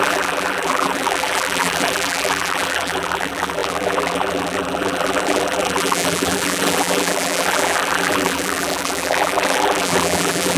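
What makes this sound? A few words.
sea waves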